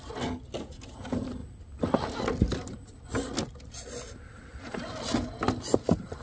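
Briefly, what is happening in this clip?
Irregular small knocks, clicks and scrapes as a radio-controlled rock crawler's rubber tires and plastic chassis grind and bump over wet rocks and dry leaves.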